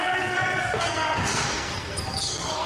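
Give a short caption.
Indoor hockey play in an echoing sports hall.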